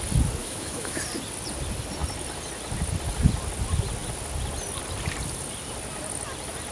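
Outdoor riverside ambience: a steady high hiss with a few faint, short bird chirps, and scattered low thuds, the strongest about two and a half to three and a half seconds in.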